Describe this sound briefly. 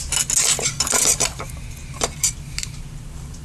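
Wire cutters snipping the excess LED leads off a soldered circuit board: about seven sharp snips spread through, with small clinks and rattles of handling and cut wire ends between, over a steady low hum.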